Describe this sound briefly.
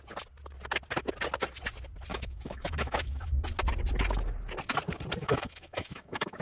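Hand tools clicking and knocking against metal in a car's engine bay: irregular taps and clinks throughout as an old engine mount is worked at.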